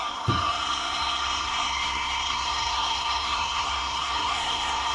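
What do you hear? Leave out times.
Large brushed DC motor run from a 24 V switching power supply.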